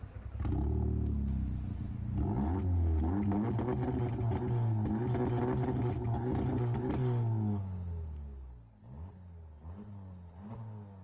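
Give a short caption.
Škoda Octavia 1.8 turbo four-cylinder petrol engine revved hard through an aftermarket exhaust with its resonator removed: the revs climb and hold high, drop away with a few short throttle blips and crackling overrun pops.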